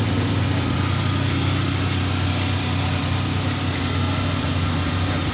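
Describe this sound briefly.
A vehicle engine idling with a steady low hum.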